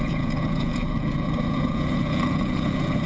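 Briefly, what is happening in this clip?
ATV engine running steadily under way, heard from a camera mounted on the quad's handlebars.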